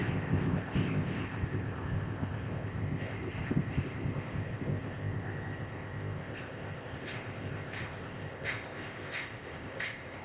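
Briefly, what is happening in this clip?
Mobile crane's diesel engine running steadily during a lift.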